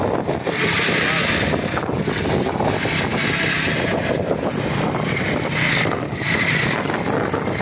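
A vehicle engine running steadily while travelling along a road, with wind rushing and gusting over the microphone.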